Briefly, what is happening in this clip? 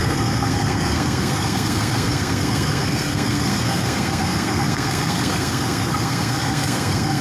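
Steady outdoor background noise: a low rumble with faint, constant high-pitched hums.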